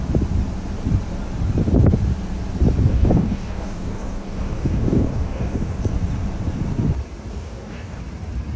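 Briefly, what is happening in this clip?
Uneven low rumbling of wind on the microphone.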